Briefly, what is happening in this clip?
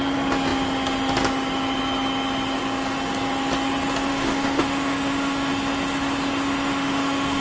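Electric hand mixer running at a steady whine, its beaters whipping body lotion that is turning thick.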